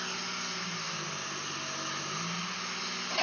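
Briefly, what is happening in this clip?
Dynahoe 190 backhoe's engine running steadily while the machine works, its pitch rising and falling a little.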